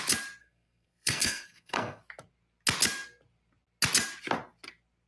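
Senco pneumatic stapler firing staples into a wooden box: about five sharp shots roughly a second apart, each a quick double snap followed by a brief ringing tone.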